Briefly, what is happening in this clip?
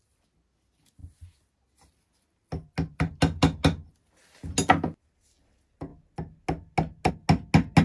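Hammer tapping a pin into a manual potato chipper's frame during reassembly.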